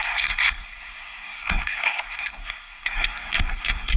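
Shotgun firing a rifle slug: one sharp shot a little under two seconds in. It is followed by a quick cluster of sharp knocks and clicks in the last second and a half.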